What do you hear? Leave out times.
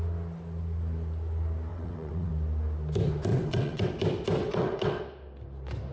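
Small hammer tapping a tack through stretched canvas into a wooden stretcher bar.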